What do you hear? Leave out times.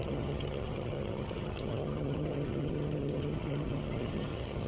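Wind buffeting a microphone on a moving bicycle, with low rumble from riding over the paved trail.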